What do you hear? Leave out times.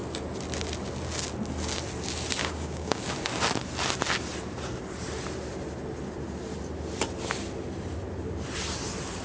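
Inclinometer probe and its cable being lowered by hand into the borehole casing.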